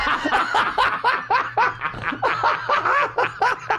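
People laughing hard at a joke's punchline: a continuous run of quick, rhythmic laugh bursts, about five a second.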